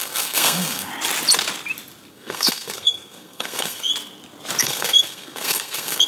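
Long-handled loppers snipping through brush stems, several sharp snips about a second apart, with branches and leaves rustling in between.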